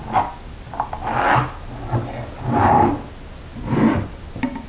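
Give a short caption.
Wooden boards and a spatula template sliding and scraping across a wooden workbench in a few short strokes, with a couple of sharp wooden knocks as pieces are set down, the loudest late on.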